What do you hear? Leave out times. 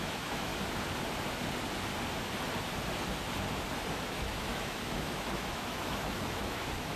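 Waterfall pouring down a rock face onto boulders at its foot, a steady rush of falling and splashing water.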